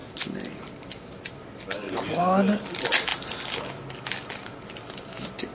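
Trading cards, some in hard plastic holders, being handled and flipped through: a run of sharp irregular clicks and rustles, with a short murmur of a voice a little after two seconds in.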